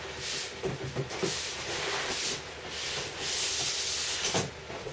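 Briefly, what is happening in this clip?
Cardboard packaging handled on a table: a long shipping box rubbed and slid open and a white inner box pulled out and opened, in irregular scraping and rustling swells with a couple of sharp knocks late on.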